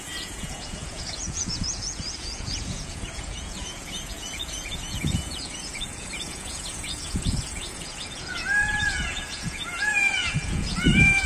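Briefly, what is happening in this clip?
Birds calling.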